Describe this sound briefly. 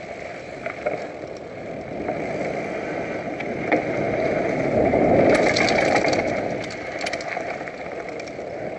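Mountain bike descending a rocky dirt trail at speed, heard from the rider's own bike: a steady rush of tyres over dirt and stones with frequent sharp knocks and rattles as it hits rocks and roots.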